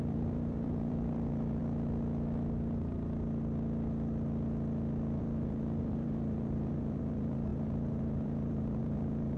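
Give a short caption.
Triumph Scrambler 1200 XC's parallel-twin engine cruising at steady revs.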